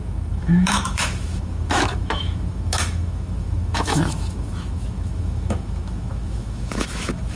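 Plastic toy figures handled and set down on a plastic playset: scattered light clicks and taps, with two sharper knocks about half a second in and a brief scrape near the end.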